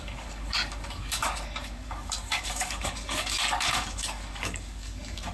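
Irregular light clicks and taps of small plastic parts and cable connectors being handled as a flat-screen TV's internal modules are unplugged and removed.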